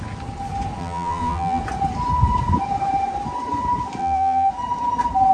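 Two-tone hi-lo siren of a Japanese ambulance, alternating a higher and a lower tone about every two-thirds of a second, starting about a second in. A low rumble lies underneath.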